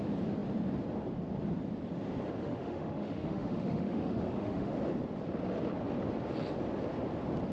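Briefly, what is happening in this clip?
Steady rush of wind over the microphone while snowboarding downhill at speed, mixed with the board's edges scraping and sliding over packed, groomed snow.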